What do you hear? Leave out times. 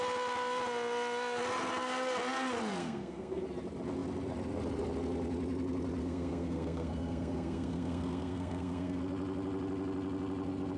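Drag-racing motorcycle engines.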